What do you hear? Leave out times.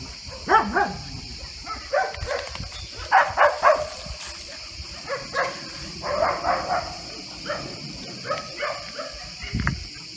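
Young dogs vocalising during rough play.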